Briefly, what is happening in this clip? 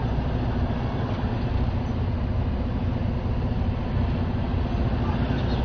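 Semi-truck diesel engine heard from inside the cab, running steadily as the rig moves at low speed.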